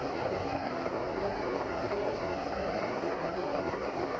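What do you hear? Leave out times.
Sulzer 12LDA28 diesel engine of a CFR class 060-DA locomotive hauling a freight train, running with a steady, loud rumble and a low hum.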